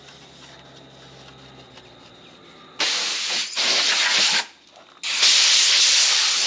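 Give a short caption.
A Scotch-Brite pad scuffing the painted window trim: a faint, steady rubbing.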